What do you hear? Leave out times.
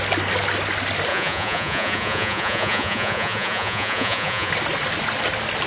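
A steady, even rushing noise, like flowing water, with faint held low tones underneath.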